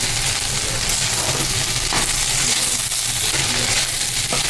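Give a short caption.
Tempered rice frying in a metal kadai as a spatula stirs and tosses it.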